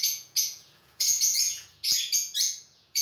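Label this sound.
lovebird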